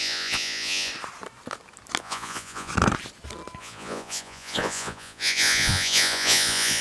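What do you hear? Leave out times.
A long hiss.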